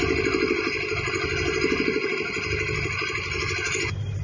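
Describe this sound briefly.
An engine idling steadily with a fast, even pulse.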